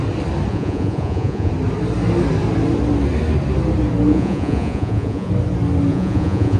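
Race car engines running, a steady mechanical drone whose pitch wavers up and down.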